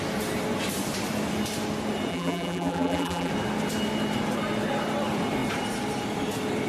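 Rubber-mixing machinery, a kneader and a two-roll mill, running with a steady hum. A faint high whine comes and goes, and there are a few light knocks.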